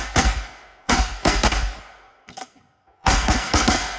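Gunshots fired in quick strings: a pair, then three, then four, with short pauses between strings and a faint single crack in the middle pause.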